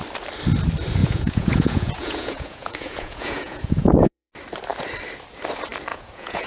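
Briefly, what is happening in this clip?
Footsteps on a dry, sandy dirt trail, with scattered knocks and brushing.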